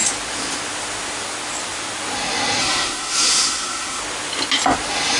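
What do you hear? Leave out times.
Small clicks of pliers working a small part, with soft breathing through the nose.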